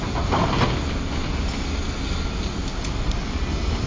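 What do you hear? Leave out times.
Volvo EC360B tracked excavator's diesel engine running steadily as the machine slews and swings its bucket, with scattered knocks and clatters.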